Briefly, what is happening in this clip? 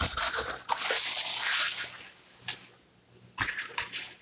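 Cardboard pizza box being opened by hand.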